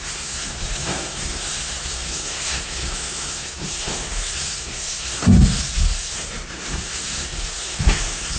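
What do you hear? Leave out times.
Floor-finish applicator pad on a pole, pushed and dragged back and forth over a wooden floor through wet polyurethane: a steady soft rubbing and swishing. There are occasional knocks.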